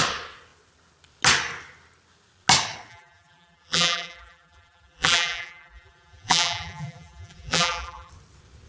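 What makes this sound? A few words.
axe on wedge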